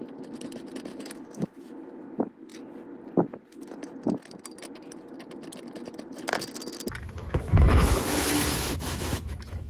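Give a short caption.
Small metal clicks, scrapes and tinkles of a brass HO-scale tender truck being unscrewed with a small screwdriver and turned around in the fingers.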